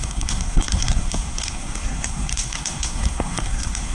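Small campfire of dead twigs burning and crackling, with irregular sharp pops.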